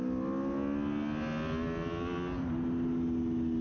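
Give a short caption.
Onboard sound of a racing superbike's four-cylinder engine pulling hard.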